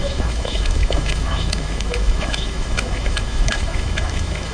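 Borzoi gnawing a bone: irregular sharp cracks and crunches of teeth on bone, a few standing out louder.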